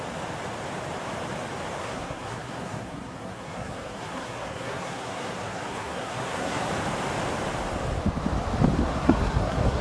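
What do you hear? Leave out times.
Steady rush of whitewater from a mountain creek cascading over boulders.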